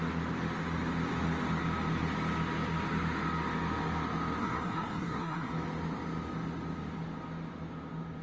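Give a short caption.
Chiltern Railways diesel multiple unit running past close by.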